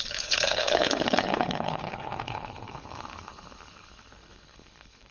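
Beer being poured into a glass: the stream splashing into the glass starts abruptly and is loudest for the first two seconds or so, then the sound fades steadily as the pour ends and the foam head settles.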